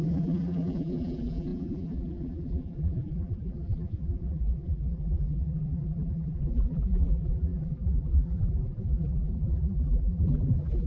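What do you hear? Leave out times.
Engine and road rumble heard inside a car's cabin as it drives slowly.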